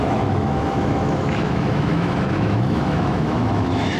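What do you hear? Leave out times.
Engines of a convoy of drift cars running and revving, a steady overlapping roar of rising and falling engine notes.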